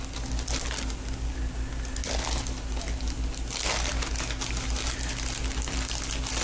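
Cigar packaging being handled, crinkling and rustling irregularly, with a louder rustle about three and a half seconds in. A steady low electrical hum runs underneath.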